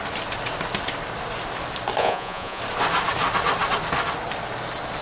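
Taco filling sizzling steadily in a skillet on a glass-top electric stove. About two seconds in comes one sharp clink, then a little over a second of quick rattling as the skillet is jiggled on the cooktop.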